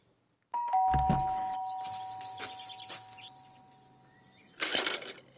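Two-tone ding-dong doorbell chime about half a second in, a higher note then a lower one, both ringing on and slowly fading. Near the end, shower water starts spraying with a loud steady hiss.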